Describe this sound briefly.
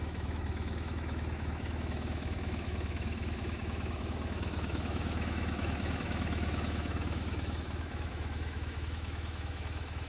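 BMW R1200RT-P's 1200cc boxer twin engine idling steadily.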